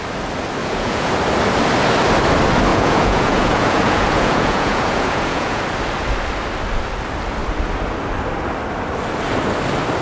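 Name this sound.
ocean waves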